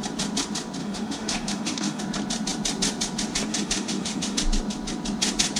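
Shaker of blackening seasoning shaken steadily over fish, making a faint, quick, even rattle of about five shakes a second.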